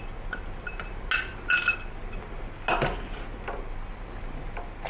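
Stainless steel utensils, a ladle and a small bowl, clinking against a stainless steel cooking pot: a handful of sharp metallic clinks, a couple of them ringing briefly.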